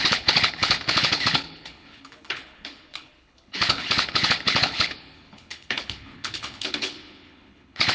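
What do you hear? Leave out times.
Airsoft rifle firing on full auto.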